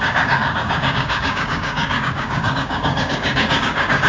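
Steam tank locomotive hauling a goods train under power, its exhaust beating in a quick, even rhythm of chuffs.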